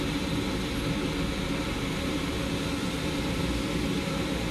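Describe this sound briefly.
Steady low rumble of street traffic mixed with the sizzle of chicken pieces deep-frying in a large wok of bubbling oil.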